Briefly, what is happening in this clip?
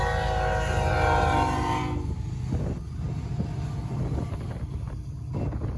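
Diesel freight locomotive's air horn sounding for a grade crossing: broken blasts early.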